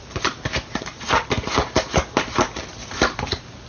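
Tarot cards being handled: a run of quick, irregular card snaps and taps, several a second, as cards are drawn from the deck and laid on the spread.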